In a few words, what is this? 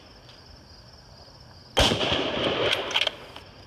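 rifle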